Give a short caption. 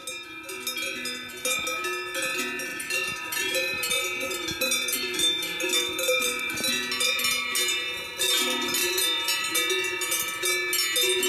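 Many cowbells ringing together in an irregular, continuous jangle, as from a herd of Alpine cattle wearing bells.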